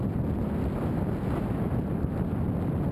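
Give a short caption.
Steady rush of wind buffeting a point-of-view camera's microphone during a fast downhill ski run, mixed with skis running over groomed snow.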